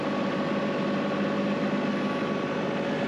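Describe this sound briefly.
Compact tractor engine running steadily while its front loader lowers a round hay bale into a ring feeder, with a faint high whine that comes and goes.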